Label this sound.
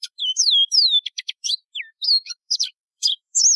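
canary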